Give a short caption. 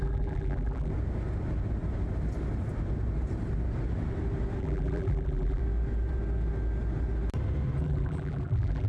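Road and engine noise inside a passenger van's cabin at highway speed.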